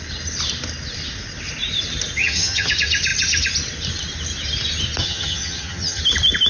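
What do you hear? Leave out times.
Several songbirds calling and singing faintly throughout, with short chirps and a few rapid trills, over a steady hiss of light spring rain.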